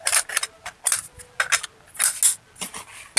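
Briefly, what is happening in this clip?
Two-jaw bearing puller being worked by hand on a water-pump motor's armature shaft to draw off a worn ball bearing: irregular sharp metal clicks and clinks.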